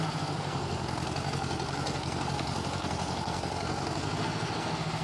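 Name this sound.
tractor engine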